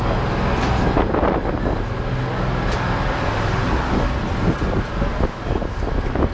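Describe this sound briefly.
A charter fishing boat's engines droning steadily, heard from inside the cabin, with a low hum throughout.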